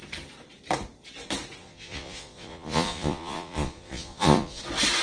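A cardboard beer advent calendar being opened and a beer can taken out: a run of knocks and taps, then a short rustling scrape near the end.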